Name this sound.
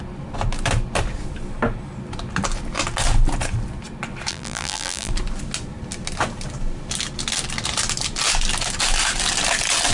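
plastic wrapper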